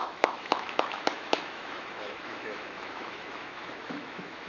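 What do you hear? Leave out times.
Audience applauding.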